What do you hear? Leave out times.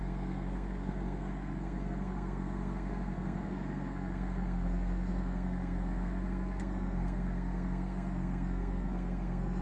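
Diesel engine of a JCB 3DX backhoe loader running steadily under load as it digs and scoops soil.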